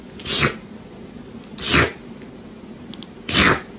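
A kitten sneezing three times, each a short sharp burst, with the last the loudest.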